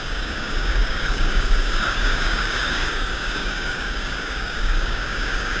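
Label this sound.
surf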